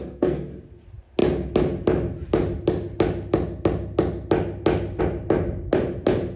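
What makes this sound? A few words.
rubber mallet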